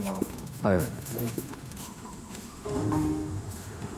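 Short voiced exclamations and chatter from several people, three brief bursts, with light jingling and clicking between them.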